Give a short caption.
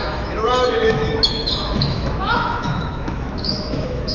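A basketball being dribbled on a hardwood gym floor, with players and coaches shouting across the hall.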